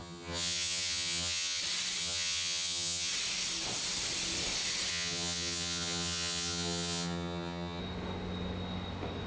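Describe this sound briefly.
D51 200 steam locomotive venting steam.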